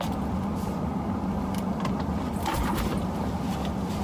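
Handling noises in a car cabin: a few light metallic clicks and clinks from a purse's chain strap, then a cluster of clicks and a soft thump about three seconds in as a bag is set down. A steady low hum runs underneath.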